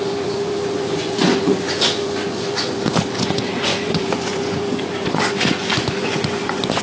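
A cat at a Polo mint on a hard windowsill: irregular small clicks, taps and crunches, starting about one and a half seconds in, over a faint steady hum.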